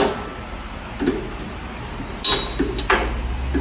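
Aluminium bars of a Deagan Imperial 55 vibraharp being set one at a time onto the frame's posts: about half a dozen sharp clicks and clinks, some with a brief metallic ring, the loudest about two and a half seconds in.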